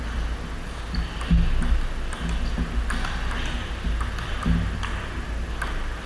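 Table tennis rally: the ball clicking off the paddles and the table in an uneven back-and-forth rhythm, with a few low thuds among the clicks.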